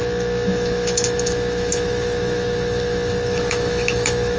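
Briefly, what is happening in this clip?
A two-month-old Puspin x Persian kitten eating from a steel plate: scattered sharp clicks at irregular intervals from its teeth and the food against the metal, over a steady background hum.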